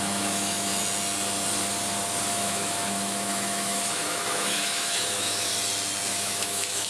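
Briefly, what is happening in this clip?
A Bridgeport CNC milling machine's end mill cutting into laminated hardwood: a steady whirring cut with a constant whine.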